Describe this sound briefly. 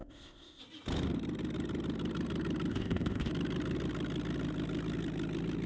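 Supercharged engine of a drag race boat running loud and steady under power as the boat pulls away.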